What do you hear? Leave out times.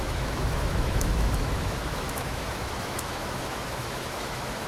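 Steady rain with low rolling thunder that swells and fades several times.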